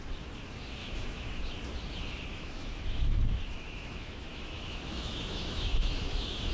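Outdoor ambience: a continuous, wavering high-pitched chorus of bird chirping, with brief low rumbles on the microphone about three seconds in and again around five and a half seconds in.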